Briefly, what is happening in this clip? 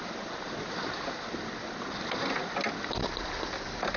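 Handling noises in a canoe.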